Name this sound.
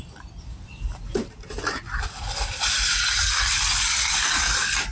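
concrete trowel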